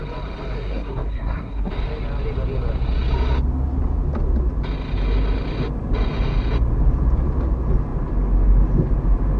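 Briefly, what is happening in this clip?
Low road and engine rumble heard inside a car's cabin as it drives along a street.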